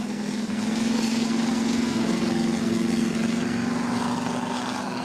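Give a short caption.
Engine and propeller of a large-scale radio-controlled warbird model running up for takeoff.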